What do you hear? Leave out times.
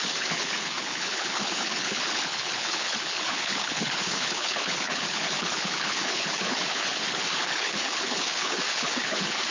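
Heavy downpour: a steady hiss of rain, with water streaming off the porch roof edge and frequent sharp taps scattered through it.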